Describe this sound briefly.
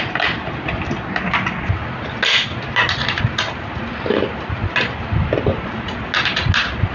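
Irregular metallic clicks and taps of a hex key working the bolts of an office chair's steel tilt mechanism plate under the seat.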